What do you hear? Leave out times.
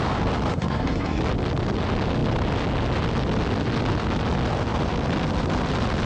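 Steady wind noise on the microphone of a moving Kawasaki Ninja ZX-10R, with its inline-four engine running underneath, the engine's pitch drifting slowly up and down.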